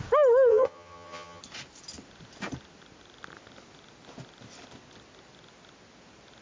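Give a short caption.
Young redbone coonhound baying.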